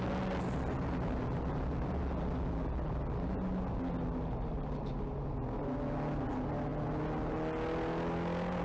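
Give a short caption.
In-cabin sound of a Mini John Cooper Works Coupe race car's turbocharged four-cylinder engine at racing speed, loud over road and wind roar.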